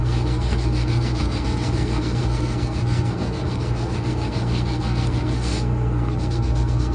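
Wax crayon scribbling back and forth on paper in rapid, even strokes as a background area is coloured in, stopping about six seconds in.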